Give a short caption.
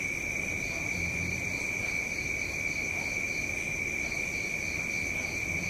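Crickets trilling and chirping steadily in the background.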